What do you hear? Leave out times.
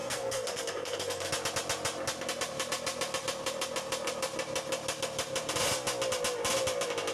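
Yamaha motorcycle engine running through an aftermarket 'banana' tube-type exhaust pipe. It idles with a rapid, even pulse.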